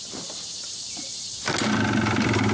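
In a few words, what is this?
ATV engine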